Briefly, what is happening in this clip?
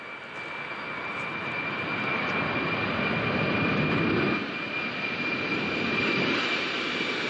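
Boeing 767 freighter's twin turbofan engines on the takeoff roll, growing louder as the jet approaches.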